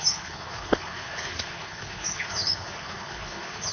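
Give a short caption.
Orange-headed thrush (anis merah) singing.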